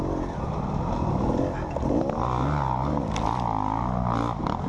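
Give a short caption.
Off-road motorcycle engine heard from the rider's helmet camera, revving up and down continually as the throttle is worked on a tight trail, with scattered sharp clicks and scrapes.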